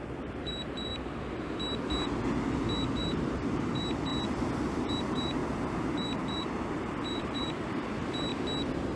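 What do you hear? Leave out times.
DJI drone remote controller sounding its Return-to-Home alert.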